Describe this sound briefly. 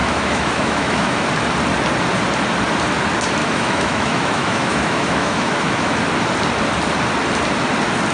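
Heavy rain falling steadily on grass-like leaves and bare wet soil, an even, unbroken wash of drops.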